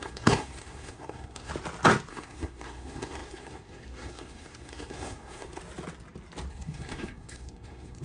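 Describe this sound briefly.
Black plastic mailer bag crinkling and rustling as it is handled and pulled open.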